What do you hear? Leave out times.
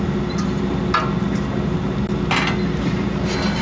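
Dieselcraft FPS-PW fuel-tank washing and filter system running with a steady pump hum, circulating through both its bag filter and its cartridge filter. Scattered metallic clinks and taps sound over the hum.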